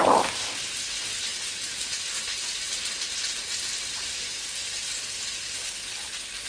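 A brief loud rustle of a hand and bedding just after the start, sweeping downward, then a steady faint hiss.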